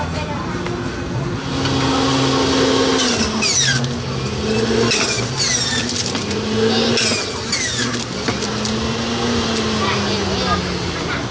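Electric centrifugal juicer running from about one and a half seconds in, pulping watermelon. Its motor hum dips in pitch and recovers several times as the fruit is pushed down the chute under load.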